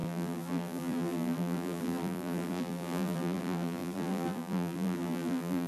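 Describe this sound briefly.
Loud, continuous din of a street parade going past.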